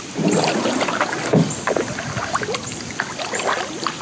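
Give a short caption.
Double-bladed kayak paddles dipping and pulling through calm river water from a tandem kayak: soft, uneven splashes and drips, with a few sharper splashes here and there.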